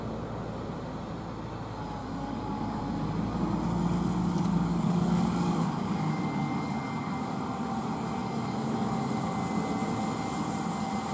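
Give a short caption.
Self-propelled pea viners harvesting: heavy diesel engines and threshing machinery running with a steady drone and whine.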